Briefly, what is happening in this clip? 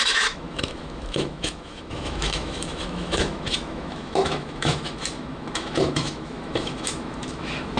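Hand tools scraping and filing a violin's wooden top, with small ticks and knocks of the tool against the wood.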